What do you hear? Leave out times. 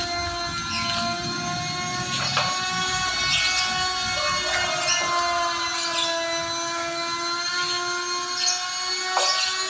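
A motor running with a steady pitched hum whose pitch wavers slowly up and down, with light clicks and knocks now and then.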